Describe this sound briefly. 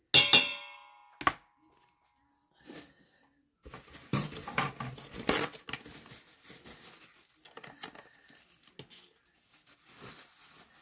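Cut potatoes and ham being scraped off a plate into a stainless steel cooking pot.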